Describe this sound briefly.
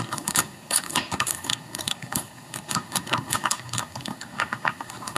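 Lock picking on a Schlage Everest pin-tumbler cylinder: a steel hook pick clicking and scraping against the pins in the keyway under tension, a long run of small, sharp, irregular clicks.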